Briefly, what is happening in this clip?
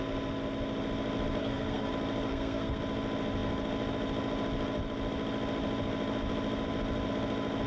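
Metal lathe running with a four-insert carbide fly cutter spinning in its chuck, taking a facing cut across a hardened steel axle cross pin.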